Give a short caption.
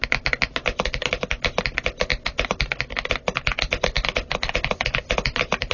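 Fast, continuous typing on a GMK87 tenkeyless mechanical keyboard with stock Leobog Graywood V4 linear switches and Cherry-profile PBT keycaps, a pretty thocky sound with little spring ping.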